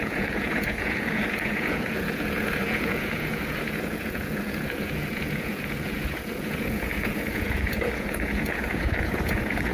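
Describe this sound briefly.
A bicycle being ridden along a trail: steady rolling tyre noise, with wind rumbling unevenly on the microphone.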